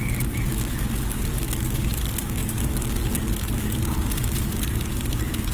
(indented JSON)
{
  "title": "Utena, Lithuania, under the umbrella",
  "date": "2021-04-01 16:30:00",
  "description": "strangely, 1st April, snow is falling down and I standing under the umbrella with ambisonic headset listening to quarantine town...",
  "latitude": "55.51",
  "longitude": "25.59",
  "altitude": "113",
  "timezone": "Europe/Vilnius"
}